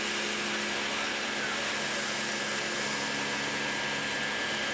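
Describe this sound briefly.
Dremel rotary tool running at high speed while its pointed bit cuts into MDF: a steady high whine over a constant hiss of cutting noise.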